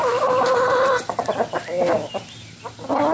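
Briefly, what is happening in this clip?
A flock of domestic hens clucking and calling over and over as they peck at feed.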